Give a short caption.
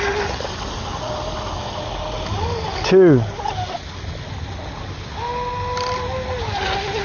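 Small brushless electric motor of a 12-inch RC micro hydroplane, whining faintly and coming and going as the boat runs laps around the buoys.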